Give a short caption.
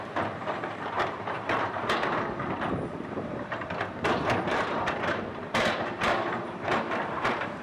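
Komatsu PC200 hydraulic excavator working: its diesel engine runs steadily under a high hydraulic whine.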